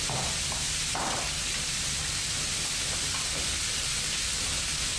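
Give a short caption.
Steady sizzling hiss of food frying, over a low steady hum.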